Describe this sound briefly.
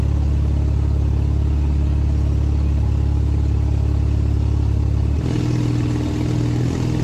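Porsche 991 Targa 4's 3.0-litre twin-turbo flat-six running through an Fi aftermarket exhaust.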